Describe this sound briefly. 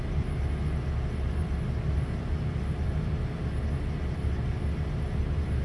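Haas VF-6's trunnion rotary table tilting on its A axis under servo drive, over a steady low machine hum.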